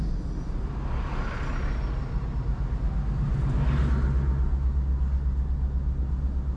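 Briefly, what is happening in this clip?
A car driving on a road: a steady low rumble of engine and road noise.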